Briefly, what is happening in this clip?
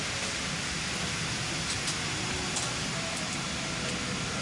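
Steady rushing cabin noise inside a Boeing 777-200ER on the ground after arrival, with a few faint clicks over it.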